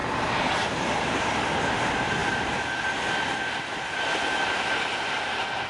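Class 390 Pendolino electric train passing at speed: a steady rush of wheel-on-rail and air noise with a thin high whine over it, swelling as the carriages go by.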